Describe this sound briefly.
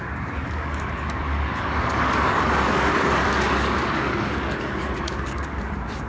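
A car passing on the street.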